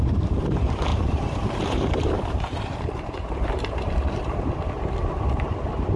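Wind buffeting the microphone over the low rumble of a car driving along a concrete runway.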